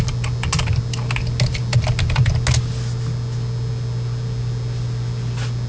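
Typing on a computer keyboard: a quick run of keystrokes that stops about three seconds in, leaving a steady low hum.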